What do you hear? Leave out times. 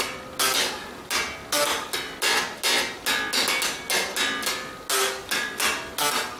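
Five-string electric bass played as a test for fret buzz after a truss-rod adjustment: a ringing note fades out.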